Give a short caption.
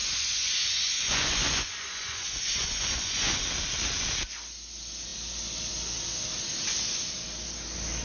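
Plasma cutter cutting a steel beam.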